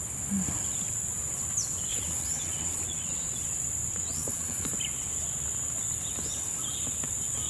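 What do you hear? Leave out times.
A steady high-pitched drone of insects.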